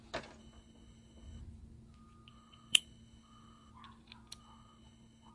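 A few small, sharp clicks and light scrapes of a small driver and knife parts being handled on a tray, the loudest click about two and a half seconds in. Behind them, from about one and a half seconds in, a garbage truck's reversing beeper sounds faintly, on and off.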